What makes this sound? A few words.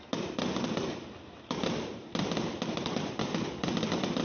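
fireworks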